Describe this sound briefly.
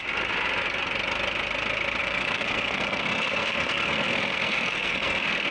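Allis-Chalmers WD45 tractor engine running steadily as the tractor drives slowly.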